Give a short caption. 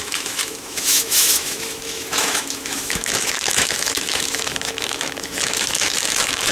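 Blue nitrile gloves being handled and pulled on close to the microphone.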